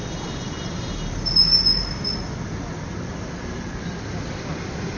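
Steady street-traffic noise, with a brief high-pitched squeal, one sustained thin tone, about one and a half seconds in.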